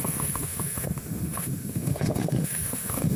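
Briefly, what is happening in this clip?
Chromag Rootdown hardtail mountain bike riding down dirt singletrack: steady tyre noise on the trail, with frequent irregular knocks and rattles from the bike over bumps, and wind on the microphone.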